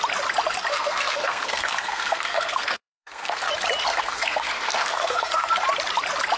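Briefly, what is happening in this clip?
Stream water trickling and splashing over stones in a dense, steady patter, with a few short bird chirps.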